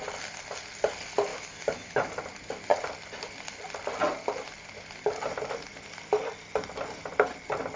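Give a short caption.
Chopped garlic and ginger sizzling in hot oil in a stainless steel pot.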